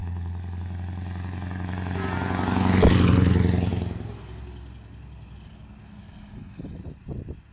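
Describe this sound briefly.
Engine of a motor vehicle approaching and passing close by.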